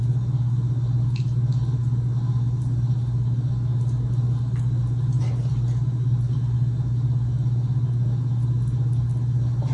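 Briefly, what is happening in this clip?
A steady low hum, with a few short clinks of a serving spoon against a metal pot and plates as food is dished out.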